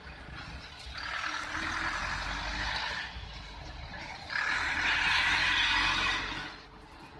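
Loaded Eicher truck driving past: a low engine rumble, with two hissing rushes of about two seconds each.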